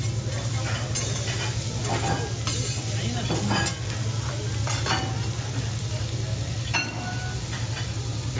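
Food sizzling on a teppanyaki hibachi griddle, with a metal spatula scraping and clicking against the steel plate every second or so and one short ringing clink about three-quarters through, over a steady low hum.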